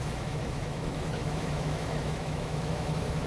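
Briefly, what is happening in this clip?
Scania N94UD double-decker bus's diesel engine running, heard from inside the passenger saloon as a steady, loud drone with road and cabin noise.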